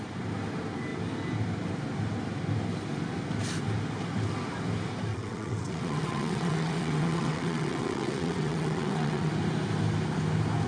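A motor vehicle engine running steadily: a low hum that grows a little louder in the second half, with one sharp click about three and a half seconds in.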